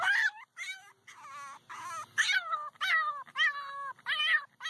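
French Bulldog puppy whimpering and yipping: a quick string of about ten high-pitched cries, most dropping in pitch. It is a puppy's protest crying, which the owner takes for unhappiness at wearing her new tutu.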